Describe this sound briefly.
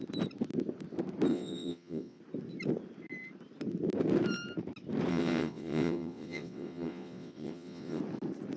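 Wind gusting over an outdoor nest-cam microphone, with many short, high bird chirps and peeps scattered throughout.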